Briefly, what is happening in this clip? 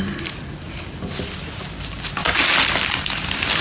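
Moringa (malunggay) leafy stems rustling and crinkling as the leaves are stripped off the stalks by hand.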